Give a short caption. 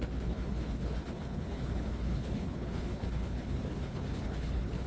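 A steady low rumble of background machinery or traffic noise, with a couple of faint light clicks.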